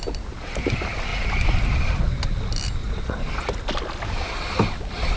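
Water sloshing against the kayak hull over a low rumble of wind on the microphone, with a few short clicks and knocks of handling.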